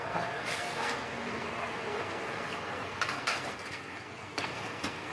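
Ceramic bowls clinking and clattering as they are lifted from a stack, a handful of short sharp knocks over steady background noise.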